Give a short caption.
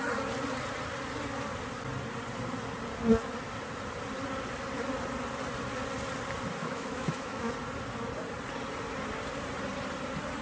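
Steady hum of a honeybee colony from an opened hive while brood frames are lifted out and inspected.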